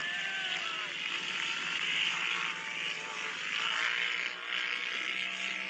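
Off-road vehicle engines running on the sand, their pitch slowly sinking near the start and picking up again in the second half, over a steady hiss.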